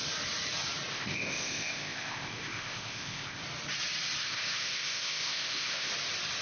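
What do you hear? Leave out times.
Steady loud hissing from slaughter-line equipment, like compressed air or spray.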